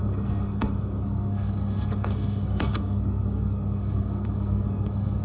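Light handling noise from a booklet and a power adapter being moved about on top of a laptop. Three short sharp clicks come about half a second in, a little before the middle, and half a second after that, over a steady low hum.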